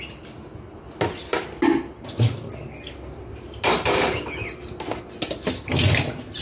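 Water poured from a mug into a steel kadai and swirled as the pan is rinsed, in several splashing bursts, with a sharp knock about one and a half seconds in.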